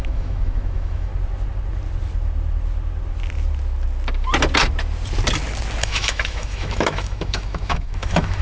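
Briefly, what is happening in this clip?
Steady low rumble of a parked car, picked up by a camera mounted on the outside of its windshield. Over it come a few sharp clicks and knocks from the car as the driver moves about and gets out.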